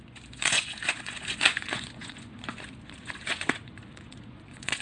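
Brown-paper and packing-tape wrapping around a lotion bottle crinkling and crackling in a series of irregular crackles as it is squeezed and picked open by hand.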